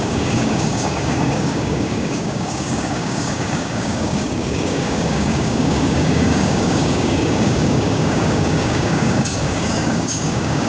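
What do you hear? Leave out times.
Freight train cars rolling past on the Florida East Coast Railway main line, a steady rumble of steel wheels on rail.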